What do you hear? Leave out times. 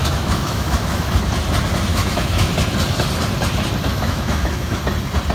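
Freight train cars (tank cars and a lumber-loaded flatcar) rolling past close by: steel wheels clicking rapidly over the rail joints over a steady rumble.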